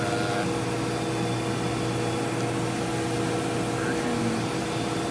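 Steady hum of a powered-up Mazak Integrex CNC turning center standing idle, several constant tones over an even machine drone.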